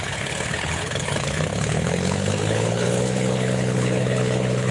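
Tractor diesel engines working at full throttle under heavy load, pulling against each other in a tug-of-war. About two seconds in, one engine's note rises a little and then holds a steady, strong pitch.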